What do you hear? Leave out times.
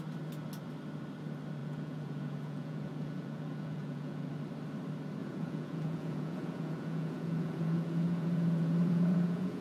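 Steady low hum inside the cabin of a Boeing 737-800 moving on the ground with its engines running. The hum swells louder a few times and dips slightly in pitch for a while.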